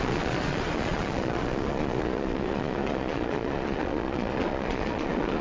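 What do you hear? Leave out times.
Carriages of a steam-hauled passenger train rolling past.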